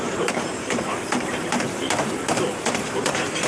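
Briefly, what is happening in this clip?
Metal dough cutter chopping youtiao dough into strips on a stainless-steel counter.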